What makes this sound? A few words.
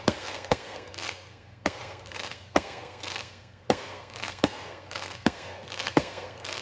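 fireworks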